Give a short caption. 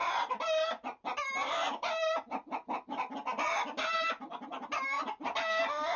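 A flock of domestic chickens clucking in a dense run of short, overlapping calls.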